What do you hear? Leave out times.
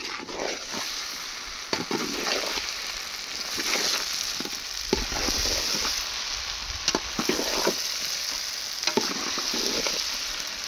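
Chicken noodles sizzling in a hot pan as they are stir-fried.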